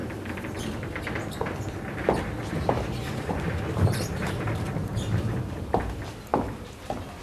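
Footsteps of a person walking across a lecture-hall floor, with a few light, sharp knocks scattered through.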